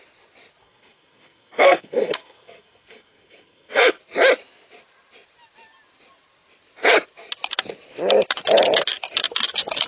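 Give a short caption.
Dogs barking.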